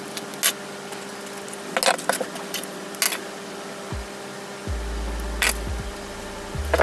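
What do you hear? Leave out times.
Metal keyfob hardware (key rings and clamp ends) clinking and jangling in the hands. Irregular sharp clicks come as pliers crimp the clamps.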